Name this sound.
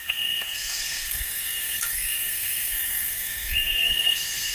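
water pouring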